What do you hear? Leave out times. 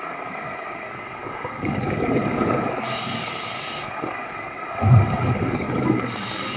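A scuba diver breathing through a regulator underwater.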